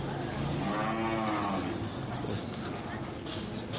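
One of the large humped cattle mooing: a single long moo whose pitch rises and then falls, lasting from about half a second to two seconds in.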